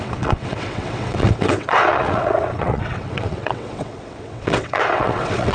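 Two loud shotgun shots about three seconds apart, the first followed by a rolling echo.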